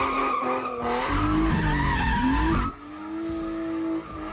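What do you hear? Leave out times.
BMW E36 coupe drift car sliding with its engine revving high and falling back again and again, tyres skidding on asphalt.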